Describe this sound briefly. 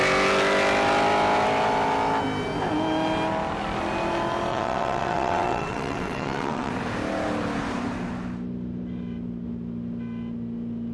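Car engine accelerating hard through the gears. The pitch climbs in each gear and drops back at each upshift.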